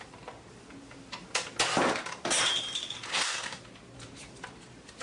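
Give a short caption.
Plastic clicks and clatter from a toy soft-dart blaster being loaded and handled.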